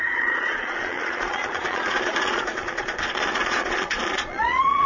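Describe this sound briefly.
Bolliger & Mabillard inverted roller coaster train clattering up the last of its chain lift, with a quick run of sharp clicks as it crests.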